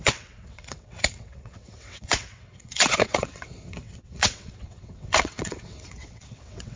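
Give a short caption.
Hatchet splitting a piece of firewood into kindling.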